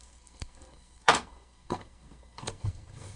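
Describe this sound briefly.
Handling noises from a new all-in-one printer and its packaging: scattered knocks and thunks.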